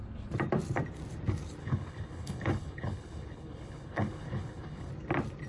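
Bare hands mixing sliced yongchak (tree bean) with chili paste in a ceramic plate: scattered sharp clinks and taps against the plate, the loudest about two and a half seconds in.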